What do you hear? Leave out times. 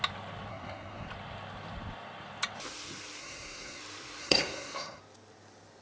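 Meat sizzling as it roasts in a glass baking dish, with a few sharp clinks of a metal spoon against the dish.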